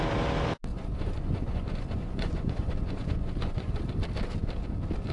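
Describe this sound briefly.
Yamaha 150 SHO outboard (a four-stroke V4) running steadily under way.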